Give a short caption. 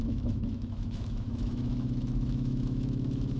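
A 2019 Mustang GT's 5.0 V8 with an MBRP cat-back race exhaust, droning at cruise and heard from inside the cabin, its note rising and falling a little a few times. Rain hisses on the car underneath.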